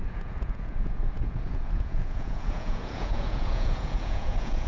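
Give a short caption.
Heavy wind buffeting on the microphone of a bike-mounted camera riding at speed.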